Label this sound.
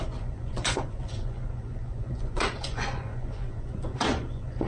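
playing cards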